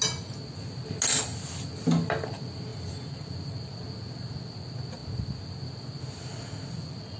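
A few short clicks and knocks from a china plate and food being handled on a stone counter, the loudest about a second in, over a faint steady high whine.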